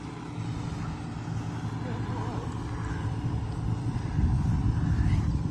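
A steady low motor drone that grows louder toward the end.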